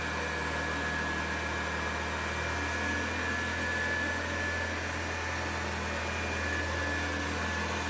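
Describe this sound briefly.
1960 Hoover Convertible Model 31 upright vacuum cleaner running steadily while vacuuming: a constant hum with a high, steady motor whine, the low hum shifting slightly now and then.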